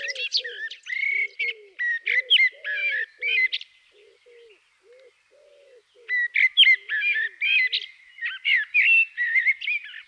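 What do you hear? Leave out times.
Birdsong.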